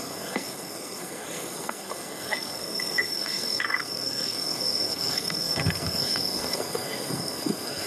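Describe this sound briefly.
Cicadas droning, a steady high-pitched buzz that breaks off briefly now and then, with scattered faint clicks and knocks later on.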